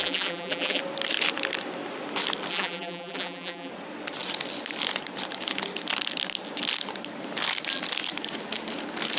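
Clear plastic packaging crinkling and crackling irregularly as bagged squishy coin toys are picked up, turned over and set down.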